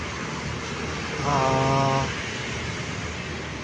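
Steady street traffic noise from passing cars and motorbikes. About one and a half seconds in, a man draws out a long hesitation sound for about a second.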